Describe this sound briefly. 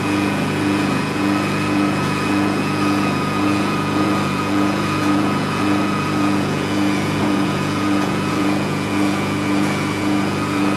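NUBWAY Velashape body-contouring machine running under treatment, its vacuum pump and motorised roller handle working: a steady mechanical hum with an even, rapid pulsing.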